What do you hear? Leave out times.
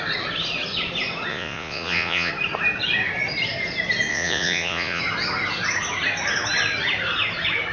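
White-rumped shamas singing in contest cages: a dense, unbroken stream of quick varied whistles, trills and harsh squawky notes from several birds at once.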